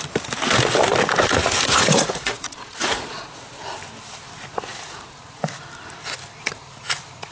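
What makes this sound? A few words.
footsteps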